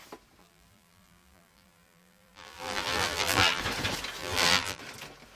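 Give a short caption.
A cardboard toy-kit box being handled and opened.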